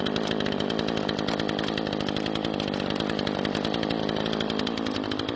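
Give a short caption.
Remington 46cc two-stroke chainsaw running at full throttle while cutting into a standing tree trunk.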